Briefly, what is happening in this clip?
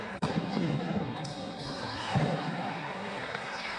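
Basketball game on an indoor court: the ball being dribbled on the wooden floor, shoes squeaking, and players' voices calling out.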